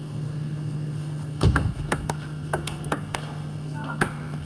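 Table tennis rally: the celluloid ball clicks off the bats and the table in quick succession, a few hits a second, with a dull thump about one and a half seconds in.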